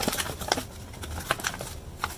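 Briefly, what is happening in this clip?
Brown paper food wrapping being unfolded and handled, crinkling and rustling in scattered crackles.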